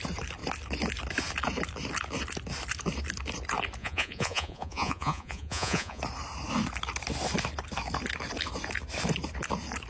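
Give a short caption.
French bulldog chewing a hand-fed treat, with many irregular crunches and mouth clicks.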